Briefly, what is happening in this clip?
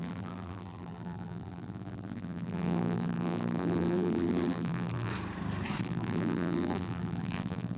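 Yamaha Cygnus X 125 scooter's single-cylinder four-stroke engine through an aftermarket Beams muffler: a few light clicks.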